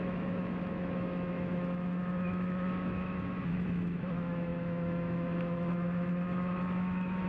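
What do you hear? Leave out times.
Yamaha XJ6's 600 cc inline-four engine running under way at road speed, over steady wind rush.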